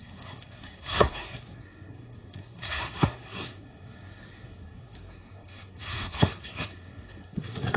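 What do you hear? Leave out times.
Kitchen knife slicing through a head of lettuce on an end-grain wooden cutting board.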